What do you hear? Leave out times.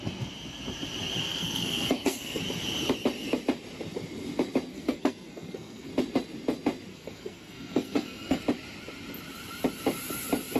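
Two coupled Class 707 Desiro City electric multiple units passing close by at low speed. Their wheels clack in close pairs over rail joints and pointwork, over a steady rumble.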